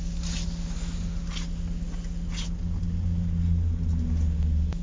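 Interior of a MAZ-203 city bus under way: the engine runs with a steady low hum, its drone growing heavier from about three seconds in and then dropping off suddenly near the end.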